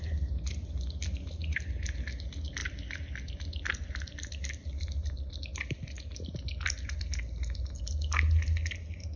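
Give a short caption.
Minuet kitten lapping water from a ceramic bowl: a quick, uneven run of small tongue clicks, close to the microphone, over a low steady hum.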